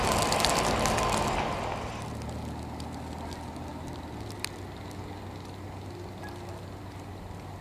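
Loud machine noise of a snow loader blowing snow into a dump truck, fading away over the first two seconds. It gives way to a much quieter, steady low rumble with a faint hum.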